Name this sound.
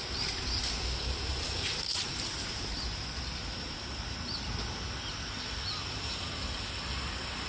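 rooster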